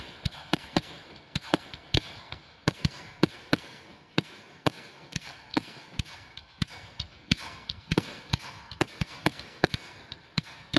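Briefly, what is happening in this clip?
Aerial fireworks going off in quick succession.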